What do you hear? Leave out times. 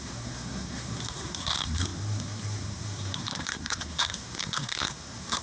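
Chinchilla gnawing on a wooden chew stick: crisp, quick clicking crunches that come in several short bursts, over a steady low hum.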